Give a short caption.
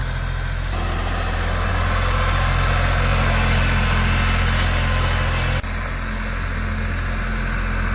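Compact tractor's engine running steadily while it carries a log in its front grapple.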